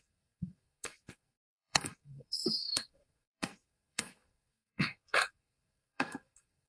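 Computer keyboard being typed on: a dozen or so separate key clicks at an uneven pace, with a short hiss about two and a half seconds in.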